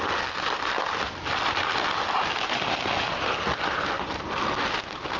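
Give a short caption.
Bubble wrap and clear plastic film crinkling and rustling as they are handled and pulled open, a dense run of small crackles.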